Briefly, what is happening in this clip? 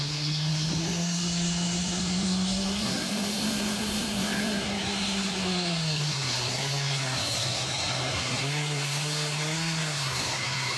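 International Harvester 1066 hot farm pulling tractor's turbocharged diesel engine at full power, dragging the pulling sled.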